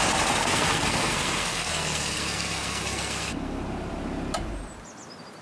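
Range Rover SUV driving along a street: a steady rush of engine and tyre noise. It drops away about four and a half seconds in, with a single click just before, leaving only a quiet hush.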